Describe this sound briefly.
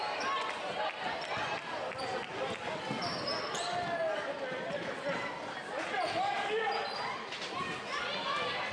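A basketball bouncing on a hardwood gym floor during live play, under a constant mix of spectators' and players' voices in a school gym.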